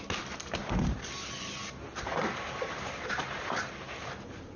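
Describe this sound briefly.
Aerosol brake cleaner hissing in short bursts onto a new cross-drilled steel brake disc.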